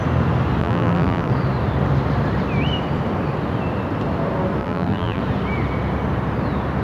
Cl., Bogotá, Colombia - less noisy soundscape.
less noisy soundscape. In this area in the early morning hours, there is little influx of vehicles, some cars and buses pass by, the recording was made near an avenue, some birds are singing in the background.